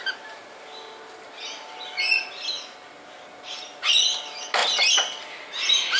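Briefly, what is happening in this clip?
Rainbow lorikeet giving short, harsh chirps and screeches at irregular intervals.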